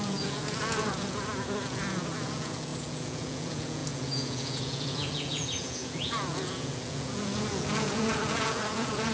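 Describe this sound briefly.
Bees buzzing.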